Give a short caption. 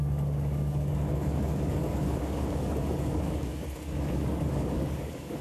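Scania DC09 9.0-litre five-cylinder diesel engine of a Scania OmniCity bus, heard from inside the passenger saloon, running under load.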